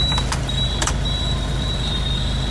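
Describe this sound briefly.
Hyundai Verna engine idling, a steady low hum heard from inside the cabin with the car standing still.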